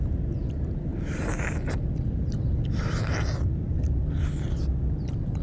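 Eating juicy orange segments: three wet, hissing slurps about a second apart with small mouth clicks in between.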